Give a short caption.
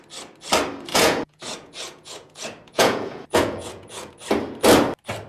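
Screws being driven back into a dryer's rear drum assembly with a Phillips screwdriver.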